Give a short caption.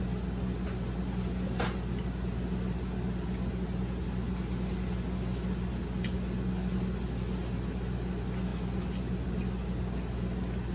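Steady low mechanical hum from a room appliance.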